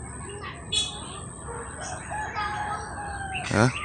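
A rooster crowing faintly: a short call about half a second in, then a longer held crow.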